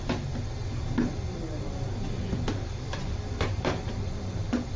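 Baker's hands dividing and shaping bread dough on a floured bench: sharp slaps of dough pieces hitting the bench and the hands, about seven at uneven intervals, over a steady low hum.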